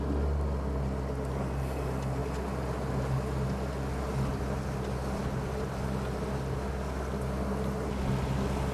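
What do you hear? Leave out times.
Boat's outboard motor running low and steady.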